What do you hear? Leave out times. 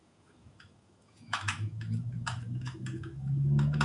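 Light plastic clicks and a short rustle from a plastic TV remote control being handled and turned over.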